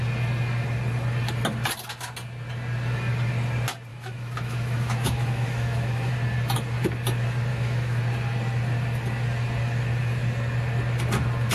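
Steady low machine hum that cuts out briefly about two seconds in, again about four seconds in, and for over a second near the end. A few light metallic clicks come from a hand tool against the machine's sheet metal and fittings.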